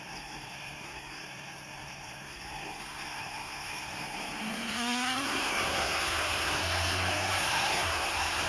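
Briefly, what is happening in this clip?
Motorcycle engine heard onboard under a heavy rush of wind.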